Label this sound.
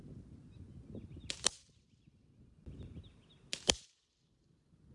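air rifle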